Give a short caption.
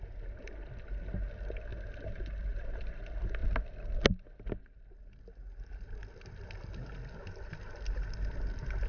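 Water sloshing and gurgling, with scattered splashes and a steady low rumble underneath.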